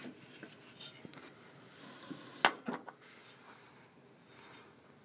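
A few faint metallic clinks and knocks from mower parts being handled around the deck-belt pulleys and springs, the loudest about two and a half seconds in.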